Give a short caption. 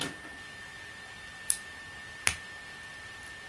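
Plastic K'nex rods and connectors snapped together by hand: about five light clicks, the last two the sharpest, over a faint steady high-pitched hum.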